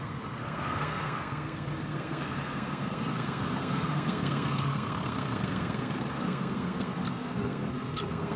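Steady background hum, with a few short crackles between about six and a half and eight seconds in as a stick-welding electrode touches the steel to strike a brief tack weld.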